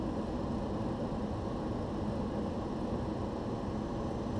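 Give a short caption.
Steady flight-deck noise of a Boeing 737 on approach: airflow and engine noise with a low steady hum, unchanging throughout.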